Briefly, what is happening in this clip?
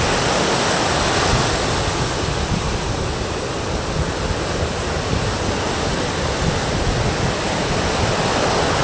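Ocean surf breaking and washing up a sandy beach.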